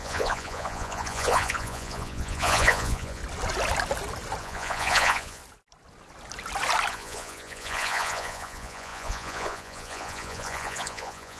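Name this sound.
water lapping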